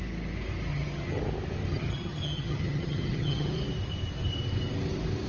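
An engine idling close by, a steady low rumble that holds even throughout.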